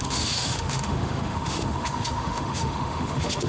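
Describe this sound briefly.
Outboard motor running steadily at trolling speed with a constant whine, water splashing beside the boat in a few short hissing bursts as a hooked king salmon thrashes at the surface, and scattered light clicks.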